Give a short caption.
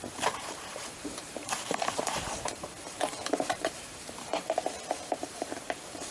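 Scattered small clicks and taps of a modelling tool and fingers against a tabletop while modelling clay is cut and shaped.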